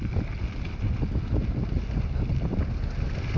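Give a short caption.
Mountain bike descending a gravel trail at speed: wind buffets the camera's microphone in a steady low rumble, while the tyres crunch over loose gravel and the bike rattles with many small knocks over the bumps.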